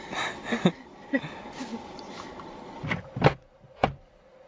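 A woman laughing in a few short laughs, then several sharp loud sounds about three seconds in.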